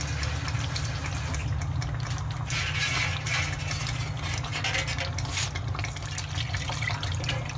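Thick tomato curry gravy sizzling and bubbling in a pan while a spatula stirs and scrapes through it, with a steady low hum underneath. Liquid pours into the pan near the end.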